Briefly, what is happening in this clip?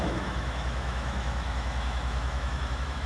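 Simulated diesel-engine sound from a radio-controlled model truck's sound module, running with a steady low rumble.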